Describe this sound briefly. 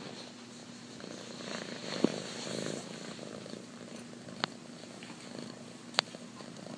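Domestic kitten purring steadily and faintly in even pulses while being stroked. Four short sharp clicks break through it.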